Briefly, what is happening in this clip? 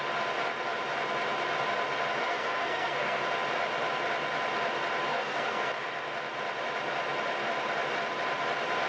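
Colchester Master 1200 lathe running with the Z-axis (longitudinal) power feed engaged, the carriage travelling along the bed: a steady mechanical gear whine with several held tones.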